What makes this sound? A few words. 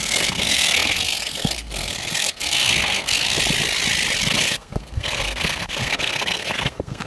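cloth wiping leather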